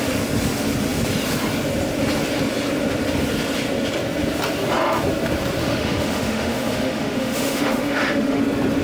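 Steady mechanical hum of a food truck's running equipment, with a few short clatters; the loudest comes about four and a half seconds in.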